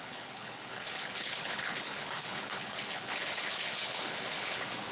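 Old, stiff plastic wrapping crinkling and crackling in a quick, irregular patter as it is peeled off a brass model train car.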